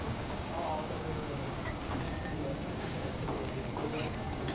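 Food sizzling steadily on a hot teppanyaki iron griddle, with a few sharp clicks near the end and background voices.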